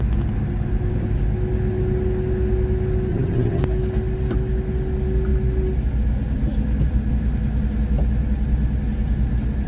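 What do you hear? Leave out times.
Steady low rumble of a car idling at a standstill, heard from inside the cabin.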